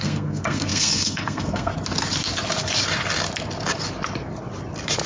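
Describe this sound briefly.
Paper being folded and creased by hand, with irregular crinkling and rustling and short swipes as fingers press along the creases.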